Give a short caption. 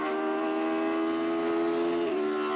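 Hill-climb race car engines at full throttle, revving up and dropping sharply at gear changes, across a few spliced clips.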